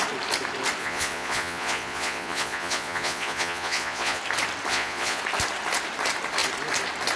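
Concert-hall audience applauding steadily, with one clapper close by standing out at about four claps a second.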